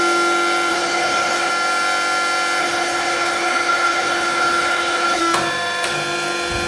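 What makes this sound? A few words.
hydraulic pump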